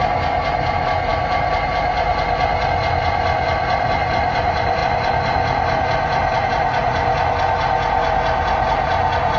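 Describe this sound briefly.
Model railroad diesel locomotive running with a steady, unbroken engine sound as it shoves boxcars slowly along a siding.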